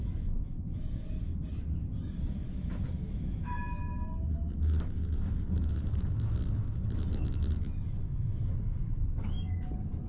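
Siemens Combino tram running over its rails: a steady low rumble, a brief high tone about three and a half seconds in, and a run of rapid clicking and clattering as the wheels cross track switches.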